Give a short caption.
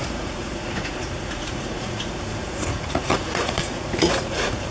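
2006-07 Upper Deck Power Play hockey cards flipped through by hand, each card slid off the stack to the back, making short flicks and taps of card stock that come singly and in quick clusters.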